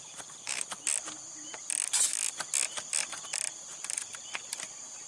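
Steady high-pitched insect buzz from the grass, overlaid with irregular sharp clicks that come in clusters about a half, one and a half and two and a half seconds in, and once more near the end.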